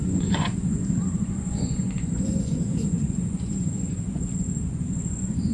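Steady high-pitched insect chorus over a low rumble, with a couple of faint clicks.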